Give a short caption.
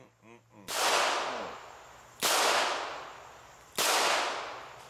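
Smith & Wesson Model 617 .22 LR double-action revolver firing.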